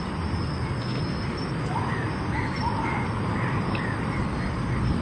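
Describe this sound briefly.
Birds calling in short chirps that glide up and down in pitch, some in quick pairs, over a steady outdoor background hiss.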